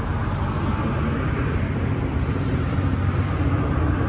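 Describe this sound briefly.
Steady low rumble of distant vehicle noise with a hiss over it, growing slowly louder.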